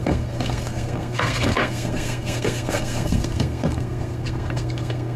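Paper and cardstock being handled and pressed flat on a tabletop: light rubbing and rustling with a few short sharp taps and clicks, the two loudest close together a little under one and a half seconds in.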